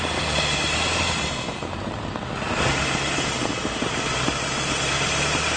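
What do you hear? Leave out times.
SUV engine running steadily with a low hum as it tows a dog-box trailer, with tyre and road noise over snow.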